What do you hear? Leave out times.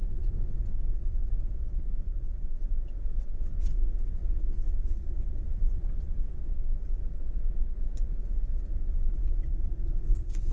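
Car driving slowly over a grassy track: a steady low rumble of engine and tyres.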